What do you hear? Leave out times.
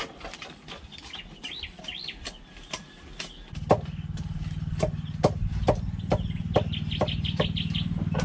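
Bolo knife blades chopping and whittling bamboo.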